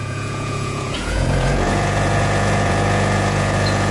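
Car alternator run as an electric motor on 48 volts, speeding up about a second in: its pitch rises and it gets louder, then it runs steadily at close to 3,000 rpm.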